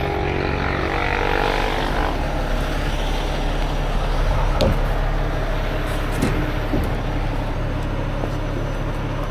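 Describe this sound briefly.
A heavy rotator tow truck's diesel engine running steadily, driving the boom as it lifts the telehandler. A few light clicks and knocks from the rigging come through.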